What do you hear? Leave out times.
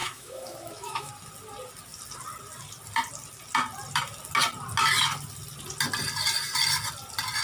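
A fork stirring melting butter in a nonstick frying pan: sharp clinks of the fork on the pan a few times early.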